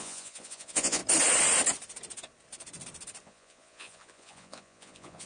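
Power drill running in short bursts: it stops just after the start, then runs twice more around one to two seconds in. Afterwards only light metal knocks and rattles from handling the steel folding-door panels.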